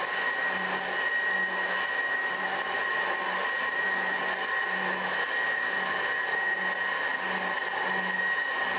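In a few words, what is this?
metal shaper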